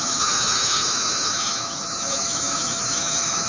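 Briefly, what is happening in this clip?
High-speed dental drill whining with a wavering pitch as it grinds down a molar for a crown, over the steady hiss of suction.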